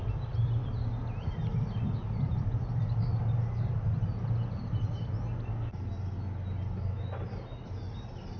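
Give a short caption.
Countryside ambience of small birds chirping over a low, wavering hum.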